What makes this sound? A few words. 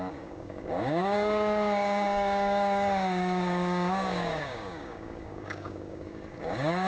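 chainsaw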